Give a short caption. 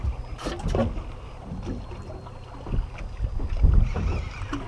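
Wind rumbling and buffeting on the microphone over boat and water noise at sea, with a few sharp knocks from handling a spinning rod and reel.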